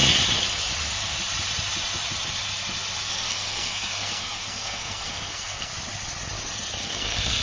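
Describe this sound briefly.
Yogurt-marinated boneless chicken sizzling in hot oil and butter in a frying pan.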